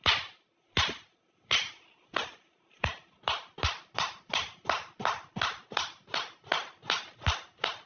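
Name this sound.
ticking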